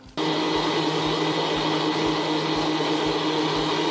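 Electric blender switching on suddenly about half a second in and running steadily with a hum, grinding ice cubes, peach pieces and sugar into juice.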